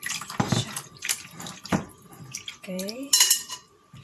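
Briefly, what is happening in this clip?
Water draining and dripping from a stainless steel mesh strainer of soaked rice sticks into a plastic bowl, with several knocks and clinks as the strainer and a glass bowl are handled.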